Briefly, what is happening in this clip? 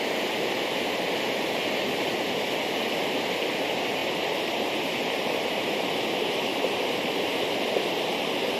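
Storm-swollen river rushing in whitewater cascades over rocks and debris: a steady, even rush of water.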